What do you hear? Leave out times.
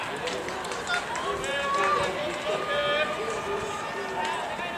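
Several men's voices shouting and calling out at a baseball game, overlapping one another with some calls held long.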